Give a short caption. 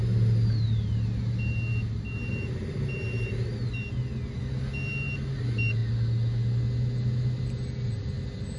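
Simulated diesel engine sound from the RC 8x8 dump truck's Lesu sound-kit speaker, a steady low drone that revs up, holds and settles back as the truck is driven up the slope.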